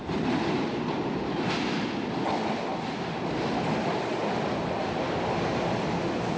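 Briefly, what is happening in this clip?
TTC Toronto Rocket subway train approaching through the tunnel, growing steadily louder.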